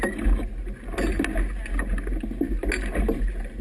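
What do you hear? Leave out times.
Wind buffeting the camera's microphone as a steady low rumble, and choppy river water splashing against a boat's hull with irregular sharp knocks and sloshes.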